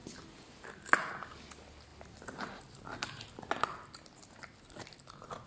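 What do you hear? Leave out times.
Puppy gnawing on a big bone, with irregular crunches and sharp cracks of teeth on bone.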